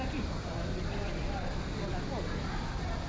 Sitting in the Square, Very hot weather, Many tourists
Sony PCM D50+ Soundman OKM II